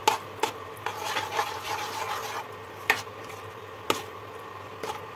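A spatula stirring a thin, watery curry in a nonstick kadhai, with soft scraping and a few sharp clacks as it knocks against the pan.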